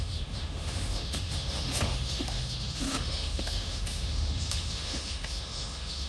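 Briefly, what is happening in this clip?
A broad flat hoof-paring blade shaving horn from an overgrown donkey hoof: faint, scattered crisp scraping clicks, a handful of separate cuts, over a low steady background rumble.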